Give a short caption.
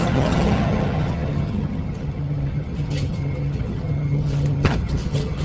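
Toyota Revo pickup's engine idling steadily.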